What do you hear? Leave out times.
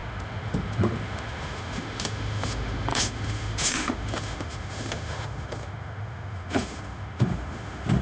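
Hard plastic nail gun case and its packaging being handled and opened: irregular clicks, knocks and clatter.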